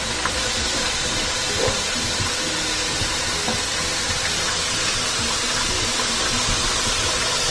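Steady sizzle and hiss of food cooking in pans on a gas hob: mushrooms in a pot giving off their water, beside a steaming pan of rice, with a few faint ticks.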